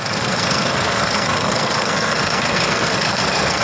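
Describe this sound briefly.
New Holland T4.95 tractor's diesel engine running steadily at idle, a constant low hum under an even noisy drone.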